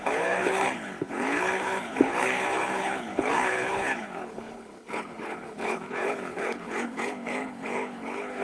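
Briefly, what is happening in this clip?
Can-Am Renegade ATV's V-twin engine revving up and down again and again under load as it ploughs through deep snow in two-wheel drive.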